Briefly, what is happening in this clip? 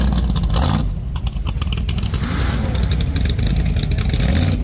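Car engines running with a steady low rumble and some revving.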